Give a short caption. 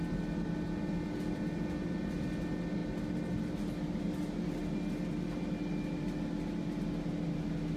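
Scania N230UD double-decker bus 'hoovering': a steady vacuum-cleaner-like whine made of several held tones.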